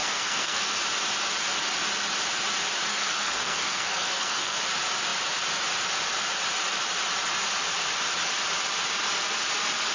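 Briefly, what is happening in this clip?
Lance-type snowmaking guns spraying water and compressed air into the cold air, a steady unbroken hiss.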